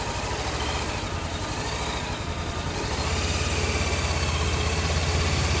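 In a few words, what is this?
motorcycle engine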